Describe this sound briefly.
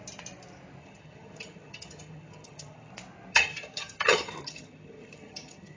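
Ghee melting in hot oil in a metal kadai.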